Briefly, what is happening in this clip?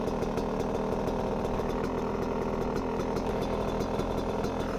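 Two-stroke dirt bike engine idling with an uneven popping.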